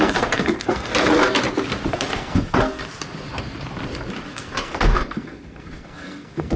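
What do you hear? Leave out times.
Rustling and clatter of household items being handled and carried.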